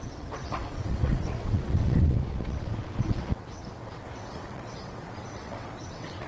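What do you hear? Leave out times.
Skateboards rolling past on pavement: a steady wheel rumble broken by sharp clacks.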